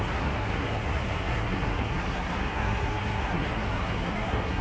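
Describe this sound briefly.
Cessna 172B's piston engine and propeller running steadily in flight on final approach, with a low steady drone and a hiss of airflow over it.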